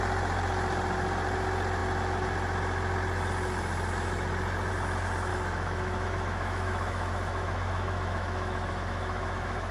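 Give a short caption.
Case IH 9370 tractor's diesel engine idling steadily, a low, even rumble with a steady hum above it that holds unchanged throughout.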